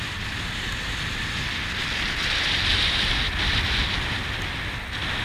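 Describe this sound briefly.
Steady road noise of a car on the move.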